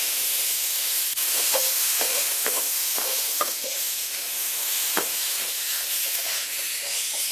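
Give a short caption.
Chopped onion and sweet peppers sizzling loudly in clarified butter on a large round griddle pan.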